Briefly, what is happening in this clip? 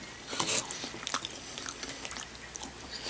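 A person chewing a mouthful of salad quietly, with a few faint clicks of chopsticks against the bowl.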